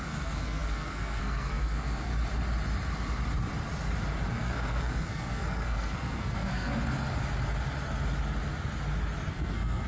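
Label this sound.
truck engine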